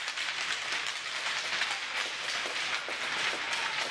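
Spectators in the stands clapping: a dense patter of many claps over a steady crowd noise.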